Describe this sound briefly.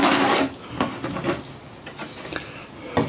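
Hand-sanding strokes across cured Total Fair fairing compound on a plywood boat bow.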